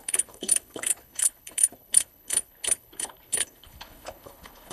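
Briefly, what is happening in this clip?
Steel tie-down chain clanking and rattling on the trailer deck.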